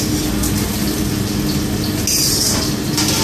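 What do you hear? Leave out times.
A long metal spoon scraping and clinking against a wok and a plate as fried potatoes and carrots are scooped out.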